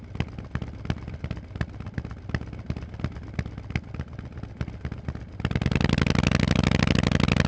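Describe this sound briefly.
Harley-Davidson Forty-Eight's air-cooled V-twin through Vance & Hines exhaust pipes. It runs at low revs with a pulsing exhaust beat.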